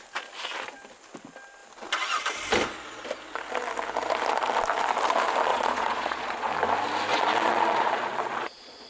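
A car engine starts about two seconds in and runs steadily, then cuts off abruptly near the end.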